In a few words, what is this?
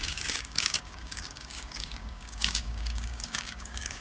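foil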